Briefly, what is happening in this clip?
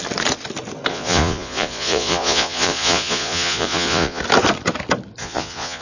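Hands unpacking trading cards: plastic card boxes clicking and knocking, with packaging crinkling and a foil card pack being torn open.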